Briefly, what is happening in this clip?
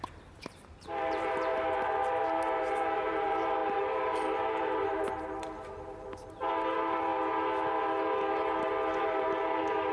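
Train horn sounding in four steady blasts, long, long, short, long, the pattern of a railroad grade-crossing signal.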